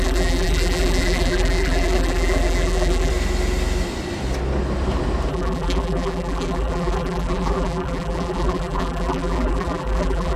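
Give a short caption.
Truck engine running to drive the loader crane's hydraulics while a cable drum hangs from the hook.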